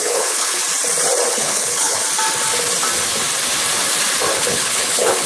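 Chopped onions sizzling steadily as they sauté in hot cooking oil in an aluminium pot, stirred with a wooden spatula.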